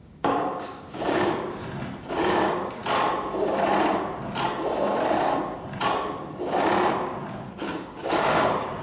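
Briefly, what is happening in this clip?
Pole lathe turning a wooden handle.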